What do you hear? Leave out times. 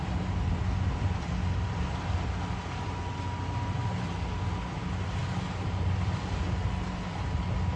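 Motorboat engine running steadily under way, a low drone with a thin steady whine above it, with wind buffeting the microphone.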